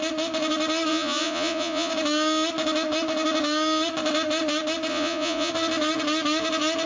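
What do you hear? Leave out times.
Honda CB400-type in-line-four motorcycle engine revved and held high, its pitch wavering with a few quick swoops as the throttle is worked in a bosozoku-style rev 'call'.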